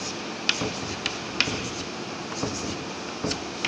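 Chalk writing on a blackboard: short scratchy strokes with a few sharp taps of the chalk as digits are written.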